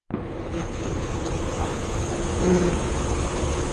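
A crowd of honeybees buzzing steadily, starting a moment in.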